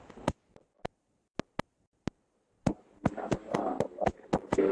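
A string of sharp clicks at irregular intervals, with the audio cutting out to dead silence for about two seconds in the middle. Faint background noise returns near the end, with clicks coming about five a second.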